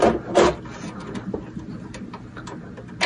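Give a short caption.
Hard drive in its plastic tray sliding into a drive bay of a Synology RackStation RS815+ NAS: scraping and a quick series of clicks and knocks as the tray goes in and is pushed home.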